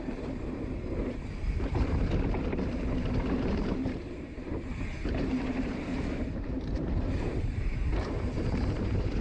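Wind rushing over an action camera's microphone and a mountain bike's tyres rolling on loose dirt as it is ridden down a dirt-jump line, easing briefly about halfway through.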